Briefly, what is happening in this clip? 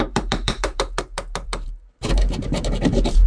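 Hand tools working on a rusty old rifle.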